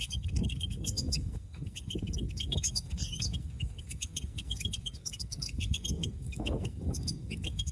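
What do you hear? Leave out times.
European goldfinch twittering: a steady run of rapid, high chirps and trills. A heavy, uneven low rumble runs underneath.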